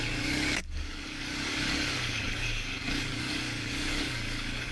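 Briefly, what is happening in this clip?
Polaris Outlaw 525 ATV's KTM-built single-cylinder four-stroke engine running as the quad is ridden over snow, its note rising and falling with the throttle.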